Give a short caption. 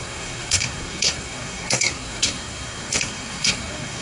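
Lego anchor escapement ticking: the plastic entry and exit pallets on the swinging balance-arm pendulum catch and release the teeth of the escape wheel.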